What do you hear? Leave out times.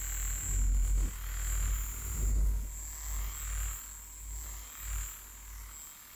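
Silicone facial cleansing brush rubbed over a furry microphone windscreen, giving deep, muffled rumbling strokes.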